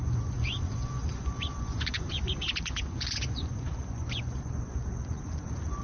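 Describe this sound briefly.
House sparrows chirping in three short bursts of quick high chirps over a steady low rumble, with a faint high beep repeating on and off.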